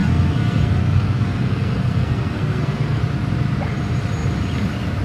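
Busy street traffic: cars passing close with engines running and tyres on the road, a steady low rumble with a faint thin steady tone above it.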